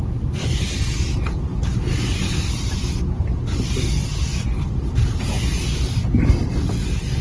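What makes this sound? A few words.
sponge wiping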